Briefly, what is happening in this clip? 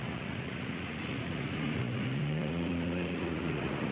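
Motorbike engine running in traffic with steady road and wind noise.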